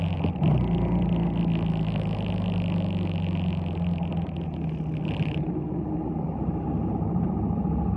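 Yamaha Bolt's air-cooled V-twin running loud and steady through a ForceWinder full exhaust system while the motorcycle is ridden, heard through a phone mounted on the bike. A higher hiss over the engine drops away about five seconds in.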